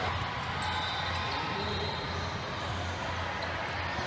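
Basketball bounced on a hardwood court during a free-throw routine, over a steady low hum and the general noise of a gym hall.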